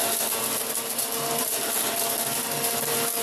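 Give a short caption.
Corded electric leaf vacuum-mulcher running steadily with a constant motor-and-fan whine. A dense crackle of leaves is drawn in and shredded by the impeller.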